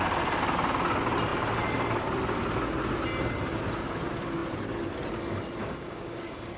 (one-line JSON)
{"title": "gamla linköping, old tourist tram (2)", "latitude": "58.41", "longitude": "15.59", "altitude": "82", "timezone": "GMT+1"}